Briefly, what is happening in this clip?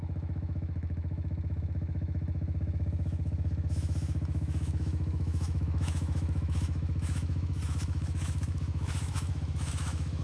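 ATV engine idling steadily close by.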